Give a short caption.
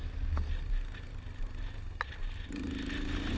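Yamaha Raptor 250 quad's single-cylinder four-stroke engine pulling hard on the throttle round a motocross track.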